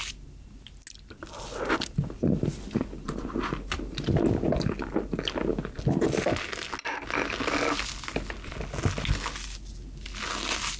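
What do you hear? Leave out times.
Close-miked chewing of fresh strawberries and whipped cream. Crunching, wet bites come in irregular bursts, with short pauses between mouthfuls.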